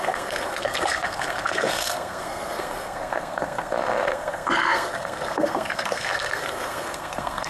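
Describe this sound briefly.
Water sloshing and splashing close beside a kayak as a hooked sea mullet is played to the surface, with scattered small ticks and knocks.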